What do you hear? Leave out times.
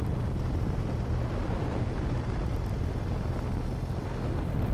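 Wind rushing over the microphone with the steady low drone of the vehicle carrying it along a paved road.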